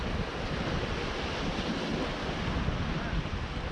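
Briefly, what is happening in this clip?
Sea waves washing against shoreline rocks, with wind buffeting the microphone; a steady, even rush.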